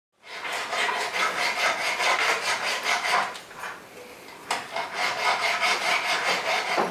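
Quick, rhythmic rasping strokes of a hand tool on metal at a jeweler's bench, about four strokes a second, in two runs with a short break about three and a half seconds in.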